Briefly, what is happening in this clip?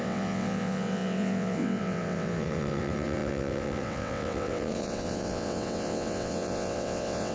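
Yamaha RX-King's 135 cc two-stroke single running hard on a chassis dynamometer through its aftermarket exhaust, its pitch shifting as it is revved.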